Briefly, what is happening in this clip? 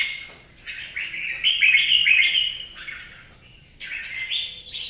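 Red-whiskered bulbul singing.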